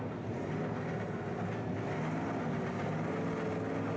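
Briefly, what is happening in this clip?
Lifted mud trucks' engines revving hard as the trucks plough through deep water, the revs rising and falling.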